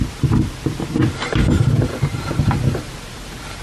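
Plastic action figure being stood up on a tabletop: a series of light knocks and taps as its feet are set down and shifted into place. The knocking stops about three seconds in.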